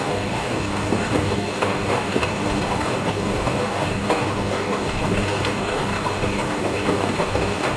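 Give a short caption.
Front-loading washing machine running its wash cycle.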